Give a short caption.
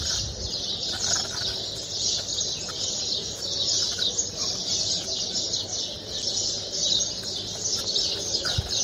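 Birds chirping in a steady, dense chorus.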